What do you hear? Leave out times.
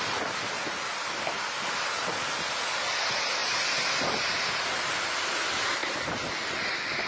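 Steady noise of a violent windstorm with heavy driving rain, with gusts buffeting the microphone.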